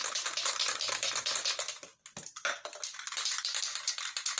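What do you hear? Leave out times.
Aerosol can of clear-coat spray paint being shaken hard, its mixing ball rattling in a fast run of clicks.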